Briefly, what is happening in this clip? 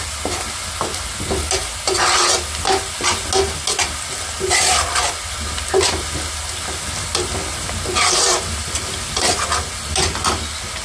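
Sliced onions frying in oil in a skillet, sizzling, while a metal spoon stirs them with repeated clicks and scrapes against the pan.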